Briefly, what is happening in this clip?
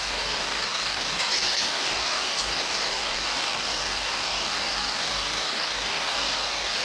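Truck-mounted crane in use, with the truck's engine and hydraulics running steadily.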